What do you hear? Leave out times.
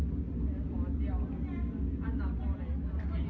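A loud, steady low machine hum, with indistinct voices talking in the background now and then.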